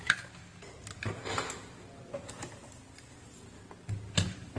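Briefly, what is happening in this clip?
Irregular clicks, knocks and light clatter of an inverter welding machine's circuit board, plastic wire connectors and metal frame being handled on a bench, a few sharper knocks standing out.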